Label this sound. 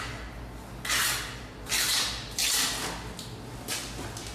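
trowel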